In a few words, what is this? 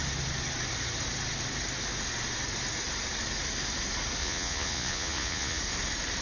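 bus engine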